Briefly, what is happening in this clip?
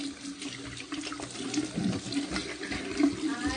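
Tap water running into a sink while hands splash it onto the face to rinse off a face mask.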